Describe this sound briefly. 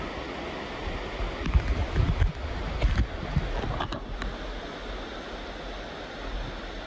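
Steady rush of falling and running water, a continuous even noise.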